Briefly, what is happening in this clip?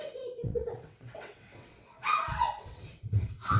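A young child giggling and laughing, with a few breathy bursts of laughter.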